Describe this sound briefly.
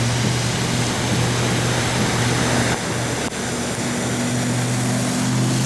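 Cars driving through deep standing floodwater in heavy rain, tyres throwing up sprays of water over a steady hiss of falling rain.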